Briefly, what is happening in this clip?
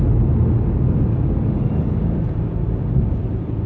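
Car engine heard from inside the cabin during hard track driving. It pulls through the gears with its pitch climbing under acceleration.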